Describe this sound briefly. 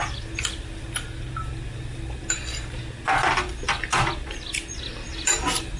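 Chopsticks and spoons clinking and tapping against ceramic rice bowls and dishes during a meal, in scattered irregular clicks.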